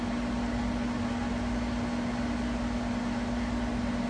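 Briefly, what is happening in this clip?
Steady machine hum: one constant low tone over an even hiss, unchanging throughout.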